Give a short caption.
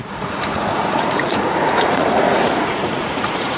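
2006 Range Rover doors being handled.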